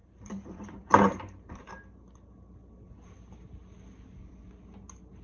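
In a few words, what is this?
kitchen clatter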